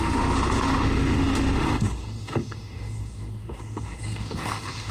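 BMW X1 SUV's engine idling with a steady hum, then switched off about one and a half seconds in. Afterwards there is a quiet low hum and a click or two.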